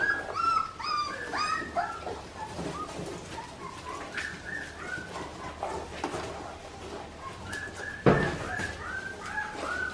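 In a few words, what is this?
puppy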